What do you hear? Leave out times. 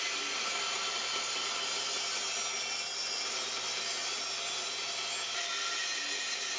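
Band saw running and cutting a curve through a bark-covered log to free a round bowl blank.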